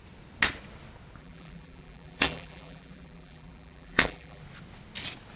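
Three sharp single slaps of a hand on a knee, spaced a little under two seconds apart, then a faint brief rustle near the end.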